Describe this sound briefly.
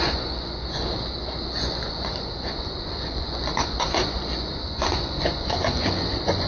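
Scissors snipping through thin box cardboard.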